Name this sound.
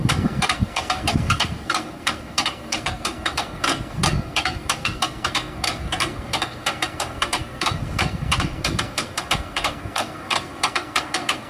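crossing bell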